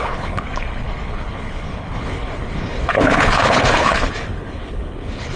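A hooked trout thrashing and splashing at the water's surface, with a short splash at the start and a longer, louder burst of splashing about two and a half seconds in.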